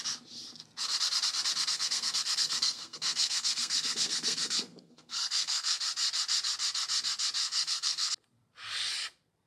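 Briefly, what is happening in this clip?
A small wooden marking-gauge part is rubbed by hand, face-down on a sheet of sandpaper laid flat, sanding its face.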